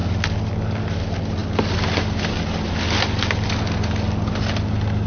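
Dry grass and dead palm fronds crackling as they are trodden on and handled, with a sharp snap about half a second in and a quick cluster of snaps past the halfway mark, over a steady low hum.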